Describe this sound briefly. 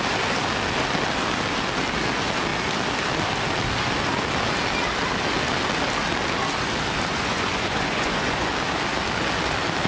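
Heavy rain falling steadily, a dense, even hiss of rain on surfaces.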